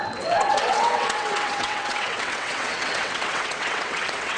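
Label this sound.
audience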